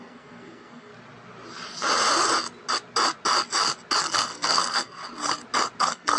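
A person drinking from a paper cup close to the microphone: a loud slurp about one and a half seconds in, then a rapid series of gulps, roughly three a second, until near the end.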